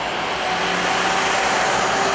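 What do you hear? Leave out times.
Autobahn traffic passing at speed: cars and lorries going by one after another, the tyre and wind noise swelling as each passes and fading between, with the low hum of lorry engines.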